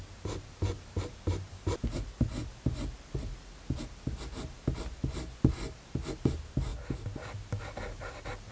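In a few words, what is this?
colored pencil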